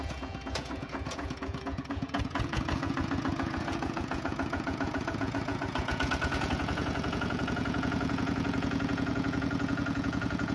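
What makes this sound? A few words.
tractor engine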